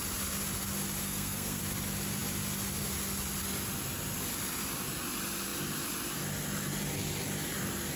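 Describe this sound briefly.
AVA P80 electric pressure washer running, its motor and pump humming steadily under the hiss of the high-pressure water jet blasting mud off a tyre and wheel.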